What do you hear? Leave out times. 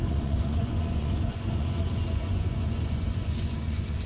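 Canadian Pacific freight train passing close by.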